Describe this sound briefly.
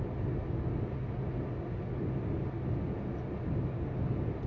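Steady low drone of a semi-truck's diesel engine idling, heard from inside the cab.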